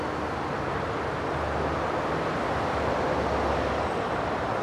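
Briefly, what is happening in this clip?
Eurasian wren nestlings begging as a parent feeds them.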